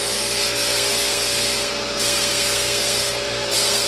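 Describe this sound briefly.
Spray gun hissing as lacquer is sprayed onto cabinets. The hiss rises and falls many times as the trigger is pulled and released, over a steady motor hum.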